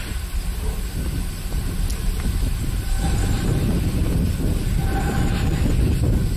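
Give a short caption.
Launch-pad microphone ambience.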